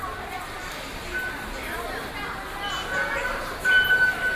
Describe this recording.
walking To MRT, Traffic Sound, Motorcycle Sound, Pedestrians on the road, Aircraft flying through, Binaural recordings, Zoom H4n+ Soundman OKM II